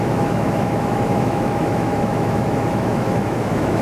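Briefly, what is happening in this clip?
Steady cabin noise of a Boeing 777-300ER climbing out: the even rush of air and its GE90 engines heard from inside the cabin, with a faint steady whine.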